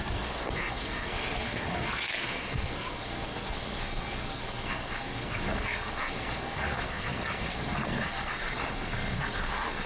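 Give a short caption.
Two dogs play-wrestling in grass, faint and distant.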